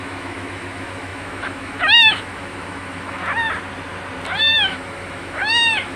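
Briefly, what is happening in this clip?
Newborn kitten, about six days old, mewing in short high calls that each rise and fall in pitch.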